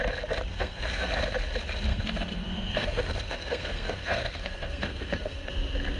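Sea-Doo GTI jet ski running at speed through chop, a steady dense rush of engine, hull and spray dotted with crackling splashes. Wind and water rumble on the microphone of the camera mounted on the craft.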